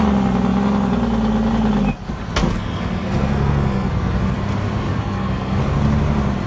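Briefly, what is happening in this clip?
Heavy diesel truck engine heard from inside the cab as the truck is driven, its revs rising and dropping several times with brief breaks in the engine note.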